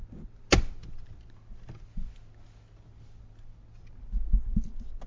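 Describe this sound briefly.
Jeep Gladiator's plastic lower dash panel being pulled off by hand: sharp clicks as its clips let go.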